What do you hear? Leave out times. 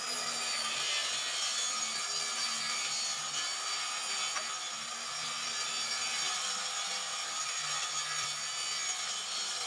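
Table saw ripping a large wooden panel.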